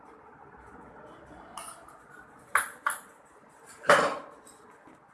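Metal spoon clinking against a stainless steel bowl while spice powder is spooned in: four light clinks, the loudest one about three and a half seconds in, with a short ring.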